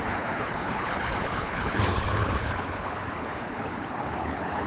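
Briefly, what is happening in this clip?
Automated side-loader garbage truck's engine running steadily amid street traffic as the truck empties a recycling cart and moves ahead.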